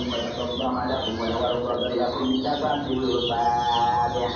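Chickens clucking, with high, falling peeps repeating three or four times a second.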